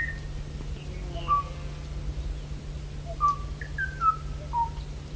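Kauaʻi ʻōʻō (Moho braccatus) singing: short whistled notes at varying pitches, spaced a half second to a second apart, over a steady low hum and hiss.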